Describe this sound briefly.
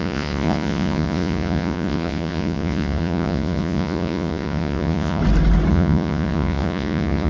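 Wind noise on the microphone over open water.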